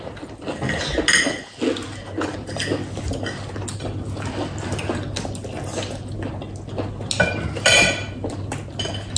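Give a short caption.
Eating breaded deep-fried chicken: crisp biting and chewing, with clinks of plates and cutlery. A few sharp clicks stand out.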